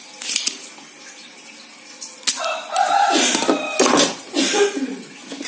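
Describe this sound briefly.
Scattered sharp clicks and handling knocks from desoldering work on the underside of a CRT TV's main circuit board, as the leaking, overheating vertical output electrolytic capacitor is removed.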